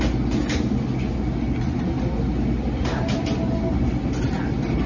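Steady low rumble of restaurant background noise, with several short, light clinks and clatters of dishes and utensils scattered through it.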